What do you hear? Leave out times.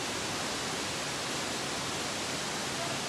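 Steady, even rushing noise that does not change in level or character.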